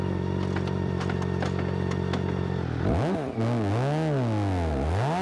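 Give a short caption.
BMW K1600GT's 1,649 cc transverse inline-six running at a steady cruise with wind rush.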